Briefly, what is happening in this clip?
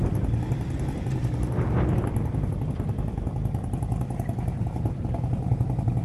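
Motorcycle engines running.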